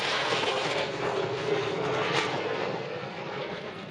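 Red Arrows BAe Hawk T1 jets flying past in formation, their turbofan engines making loud, steady jet noise that begins to fade about three seconds in as the formation draws away.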